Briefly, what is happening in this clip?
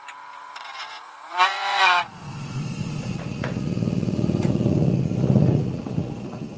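Wood lathe with a bowl blank mounted.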